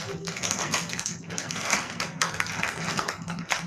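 Plastic sweet wrappers crinkling irregularly as they are picked at and torn open by hand.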